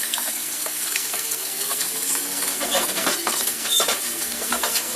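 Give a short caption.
Water trickling and splashing as liquid egg-yolk feed is poured from a plastic bottle into an aerated koi fry tank.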